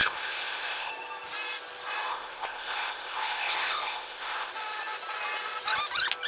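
Wood being carved by hand: tools scraping and rubbing on the wood of a statue, over a steady high whine from a flexible-shaft rotary carving tool that dips in pitch now and then.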